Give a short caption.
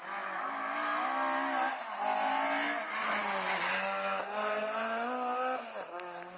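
Rally car engine revving hard, its pitch climbing and dropping as it changes gear on the approach and past.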